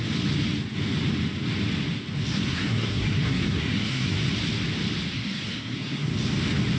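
Steady rushing wind-and-sea noise, with wind buffeting the microphone.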